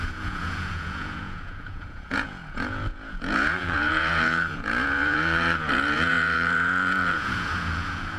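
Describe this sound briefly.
Yamaha YZ250F four-stroke single-cylinder motocross engine at full riding load, its pitch rising and falling over and over as the throttle is opened and closed.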